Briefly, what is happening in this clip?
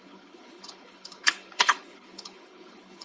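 Sparse clicks and taps of a computer keyboard and mouse.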